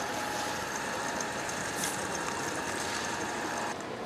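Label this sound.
clicks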